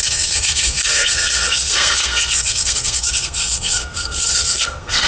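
Cotton swab scrubbing a laptop motherboard in quick back-and-forth strokes, rubbing off corrosion left by a liquid spill.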